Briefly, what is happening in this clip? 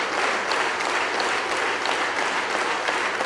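A hall full of parliament deputies applauding steadily, many hands clapping at once.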